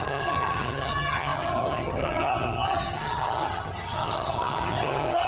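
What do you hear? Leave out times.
Indoor basketball play on a hardwood gym floor: sneakers squeak in short rising-and-falling chirps, and the ball bounces in sharp thuds, all echoing in the hall.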